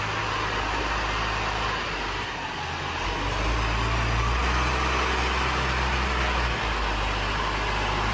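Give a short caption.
Massey Ferguson tractor's diesel engine running under load with a deep, steady rumble as the front loader lifts and carries hay bales.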